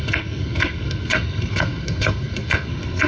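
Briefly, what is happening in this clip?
Kitchen knife slicing a red onion.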